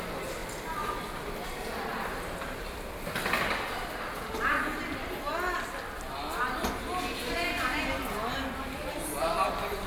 Laoximen Station, Shanghai - walking in the Station
walking in the Laoximen Station, Binaural recordings, Zoom H6+ Soundman OKM II
Huangpu, Shanghai, China, 28 November 2013, ~13:00